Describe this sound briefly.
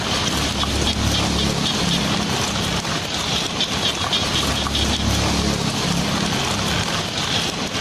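Heavy rain drumming steadily on a tin roof.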